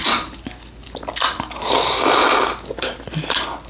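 Close-miked eating sounds from a piece of lemon-soaked king crab: two sharp cracks of shell, then longer wet sucking and slurping as juice and meat are drawn out of the shell, once around the middle and again near the end.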